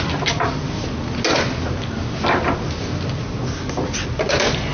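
Sharp wooden clicks of chess pieces being set down on a wooden board and a chess clock's buttons being pressed, coming at irregular intervals about a second apart. The loudest is a quick double click about one and a half seconds in, and another pair comes near the end.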